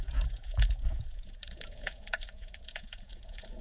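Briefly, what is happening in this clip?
Water sloshing and moving, heard by a GoPro held underwater.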